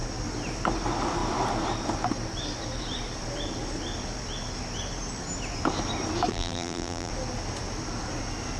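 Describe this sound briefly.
A steady, high-pitched insect chorus. It is broken by two short runs of quick falling chirps and a few scattered clicks and knocks.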